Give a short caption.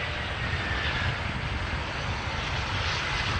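Airliner's engines running at the runway, growing steadily louder, with a thin whine that slides slowly down in pitch.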